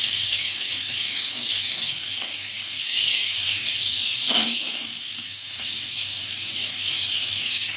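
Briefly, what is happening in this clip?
Hilsa fish heads sizzling steadily as they fry in hot vegetable oil in a metal kadai. A metal spatula scrapes and knocks against the pan a few times as the heads are turned.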